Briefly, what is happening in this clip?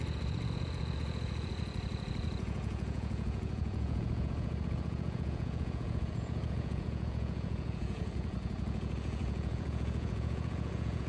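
Riding lawnmower's engine running steadily under load.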